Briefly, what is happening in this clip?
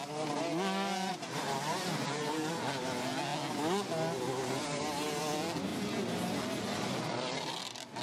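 A pack of two-stroke motocross bikes racing hard through a dirt turn. Several engines overlap, their pitches rising and falling as the riders work the throttle and shift.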